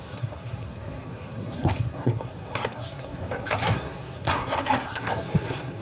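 A few scattered sharp knocks, the loudest about one and a half seconds in, over faint background voices.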